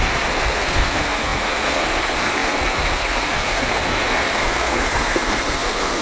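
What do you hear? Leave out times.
Floodwater rushing along a street with a steady roar, with a few brief low thumps.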